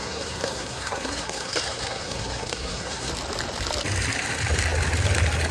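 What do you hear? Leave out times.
Water running and trickling as a steady hiss.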